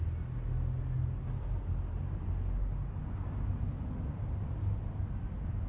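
Steady city street ambience: road traffic running past with a continuous low rumble.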